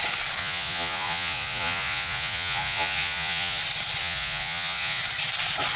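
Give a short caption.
Marinated rohu fish pieces frying in hot mustard oil in a wok, a steady sizzle, while a metal spoon scrapes and knocks against the pan now and then as the pieces are moved.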